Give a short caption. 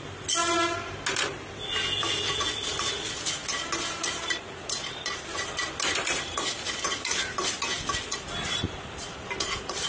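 Wooden spatula stirring and scraping dried red chillies and cumin seeds around a nonstick wok, a steady run of scrapes and small clicks.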